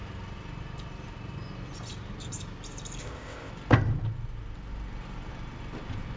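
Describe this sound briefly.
Stones being handled on a scaffold: scattered sharp clicks of stone against stone and several heavier thumps.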